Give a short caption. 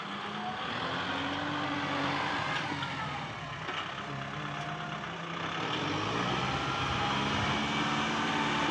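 Kubota tractor's diesel engine running while its front loader works, its pitch rising and falling as the engine speed changes, with voices in the background.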